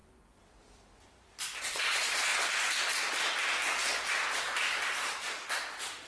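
Applause, starting about one and a half seconds in once the harp piece has ended, and fading out near the end.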